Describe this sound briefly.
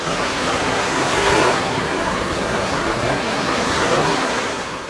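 Rushing, churning water of a cruise ship's wake with wind over the sea.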